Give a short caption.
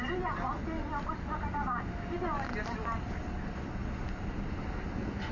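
Subway train running through a tunnel, heard from inside the front car: a steady low rumble of wheels and running gear. Indistinct voices come and go over it.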